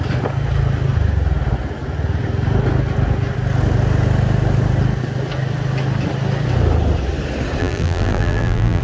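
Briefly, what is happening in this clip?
Motorcycle engine running steadily under way in traffic, its low drone stepping up and down with the revs.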